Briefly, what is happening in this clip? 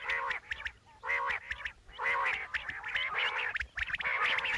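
Quails calling: a dense run of short, repeated calls that overlap and barely pause.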